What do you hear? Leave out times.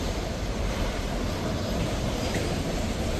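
Freight train cars rolling past: a steady loud rumble with the wheels clacking over the rail joints.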